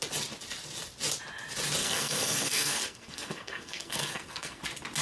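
Wrapping paper being picked at and torn from a gift box: short scattered rips, with a longer tear about one and a half seconds in that lasts about a second.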